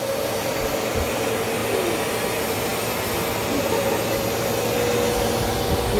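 Bissell CleanView Swivel Pet upright vacuum running steadily, a whooshing hum with a steady whine, as it is pushed over a rug.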